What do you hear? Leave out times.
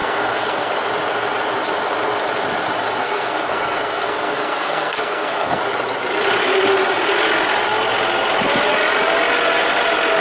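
Yanmar tractor's diesel engine and drivetrain running as it drives, heard from the driver's seat, with a mechanical rattle.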